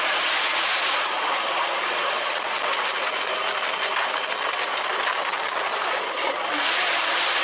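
Sand rail (dune buggy) engine running as the car drives over sand dunes, heard as a steady dense rush that swells for the first second or so and again near the end.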